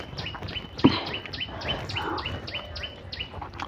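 A bird calling over and over, about four short chirps a second, each one sliding down into a brief held high note; the calling stops near the end. A single sharp click about a second in.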